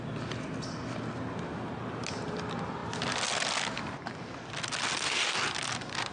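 Thin plastic trash bag rustling and crinkling in two loud bursts about a second apart, as it is handled and trash goes into it.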